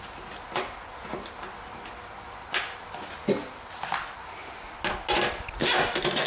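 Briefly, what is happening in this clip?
Metal parts clink and rattle as a pulley, spacer and bracket are fitted on a steel mower deck.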